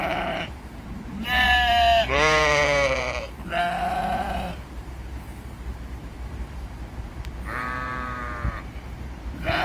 Soundscapes > Nature
🌿🐑💚 Enjoy 2 minutes of uncut soundscape extracted from my original video that captures the peaceful countryside ambience as a small group of lambs graze and bleat softly in an open green field. Their gentle sounds mix beautifully with the rustling grass and faint whispers of wind; a soothing escape into nature’s quiet rhythm. 🌾✨ The moment was filmed with my phone (Samsung Galaxy s22) from a short distance. Thank you and enjoy!